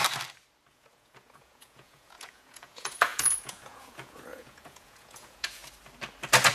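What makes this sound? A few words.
power drill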